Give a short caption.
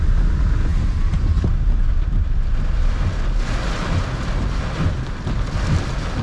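Heavy rain and strong wind beating on a vehicle in a severe thunderstorm, over a low rumble.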